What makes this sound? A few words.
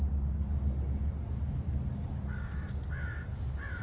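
crow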